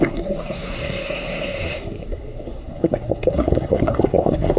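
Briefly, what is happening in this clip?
Scuba diver breathing through a regulator underwater.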